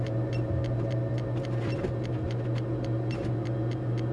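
High-voltage transient generator firing pulses in quick succession, a faint small click with each discharge at about four a second, over a steady low equipment hum.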